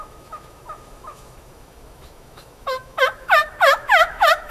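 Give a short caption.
Wild Merriam's turkeys gobbling close by.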